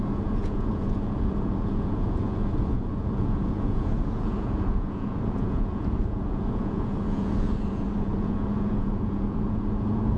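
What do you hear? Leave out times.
Mini R50's four-cylinder petrol engine running with a Scorpion aftermarket exhaust, heard from inside the car over tyre and road noise while driving.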